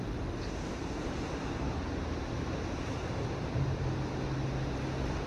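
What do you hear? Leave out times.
Steady rushing noise of wind buffeting the microphone over traffic on a rain-wet street, with a low rumble.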